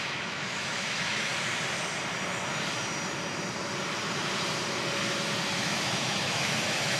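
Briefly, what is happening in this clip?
A-10 Thunderbolt II jets taxiing, their TF34 turbofan engines running with a steady rushing whine.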